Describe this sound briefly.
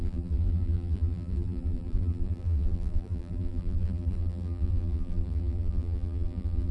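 Boeing 737 cabin noise while the airliner rolls along the taxiway after landing: a loud steady low rumble from the engines and landing gear, with a faint high engine whine slowly falling in pitch.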